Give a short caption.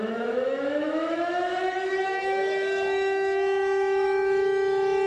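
Fire brigade alert siren sounding the call-out alarm.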